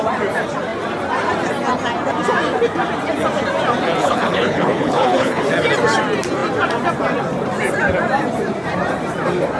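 Hubbub of many guests talking at once in a large hall: overlapping party chatter at a steady level.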